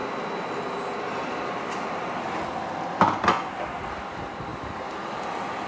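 Green onion pancake frying in an aluminium pan on an induction cooktop: a steady, even noise, broken by two sharp knocks a quarter second apart about three seconds in.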